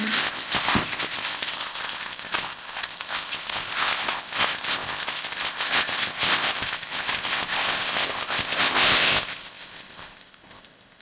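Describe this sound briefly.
Clear plastic wrapping around handbags crinkling and rustling as it is handled by hand.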